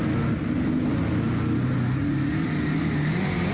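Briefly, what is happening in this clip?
Dirt track race car engine running hard at racing speed, heard from inside the cockpit. Its pitch rises on the throttle down the straights and falls back into the turns, lap after lap.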